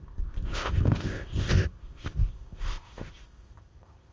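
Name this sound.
breathing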